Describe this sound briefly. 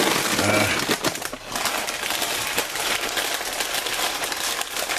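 Plastic bag of corn tostadas crinkling and rustling as it is handled, with many small crackles.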